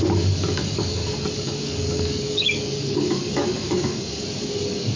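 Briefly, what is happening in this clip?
Pet budgerigar shuffling on a wire cage top, making faint scattered clicks and scratches.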